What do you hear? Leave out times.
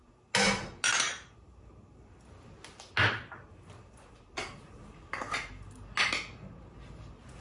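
A spoon clinking and scraping against a glass bowl and a nonstick frying pan as butter is scooped out, about eight sharp separate clinks.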